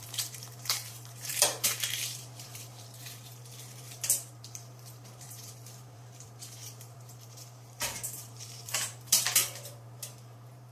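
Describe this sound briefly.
Shell of a hard-boiled egg being peeled by hand.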